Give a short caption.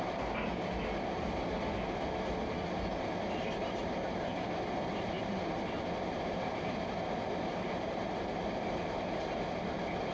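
Dashcam audio of road and engine noise heard from inside a car.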